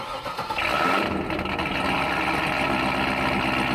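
A car engine starting, with a brief rise in revs about half a second in, then idling steadily.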